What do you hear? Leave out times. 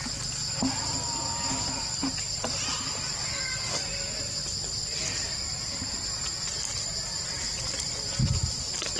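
Steady, high-pitched chorus of insects. A few sharp clicks come through it, and a short low thump.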